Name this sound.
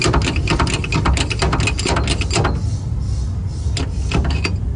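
drive shaft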